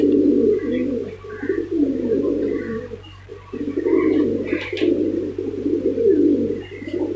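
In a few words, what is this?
pigeon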